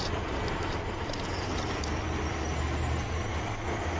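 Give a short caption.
Large truck engine running with a steady low rumble, with a few brief clicks and a short hiss.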